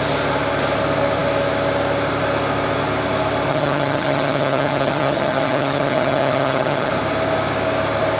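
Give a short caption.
A boat engine running at a steady pitch: an even, unbroken drone with several constant humming tones over a noisy rumble.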